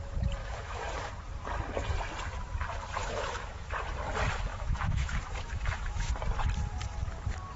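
Legs splashing through shallow, muddy water as a person wades quickly across a pond, the splashes thickest in the first half, with wind rumbling on the microphone throughout.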